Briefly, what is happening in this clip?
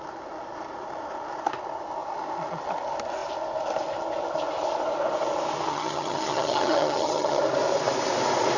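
Skateboard wheels rolling on rough asphalt: a steady rumble that grows gradually louder as the board comes closer.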